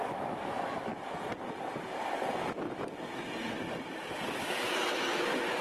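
Class 390 Pendolino electric train running through a station close by, its noise growing louder and brighter from about four and a half seconds in as the carriages pass.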